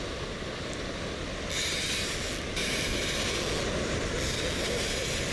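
Waves washing and breaking against jetty rocks in surges of hiss, about three of them in the second half, over a steady low rumble of wind on the microphone.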